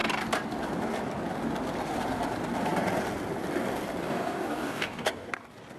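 Skateboard wheels rolling on concrete pavement in a steady rumble, with sharp clacks of the board just after the start and two more about five seconds in.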